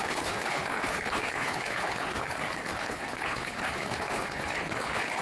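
Audience applauding: many people clapping together in a dense, steady patter.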